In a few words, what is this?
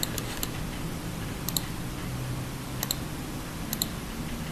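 computer mouse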